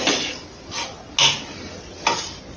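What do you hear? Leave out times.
Knife cutting through soft kalakand and tapping and scraping against the plate beneath: a string of faint, irregular clicks.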